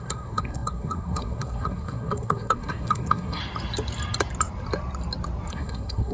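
Marvel Mystery Oil being poured from its bottle into an engine's oil filler neck, a steady run of soft glugs about three a second. A couple of dull knocks come near the end.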